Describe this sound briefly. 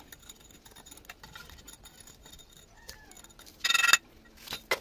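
Freshly sand-cast metal bowl being pried and lifted out of its sand mould with pliers: sand scraping and a series of sharp metallic clicks and taps.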